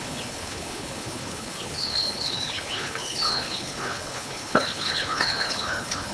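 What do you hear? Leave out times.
Birds chirping and calling, with short high down-slurred notes and runs of quick repeated lower notes, over a faint steady outdoor hiss.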